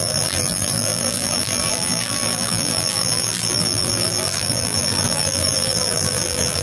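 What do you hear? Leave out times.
Crickets chirping in a steady, high, evenly pulsing trill, with a fainter insect buzz above it, over a low rumble.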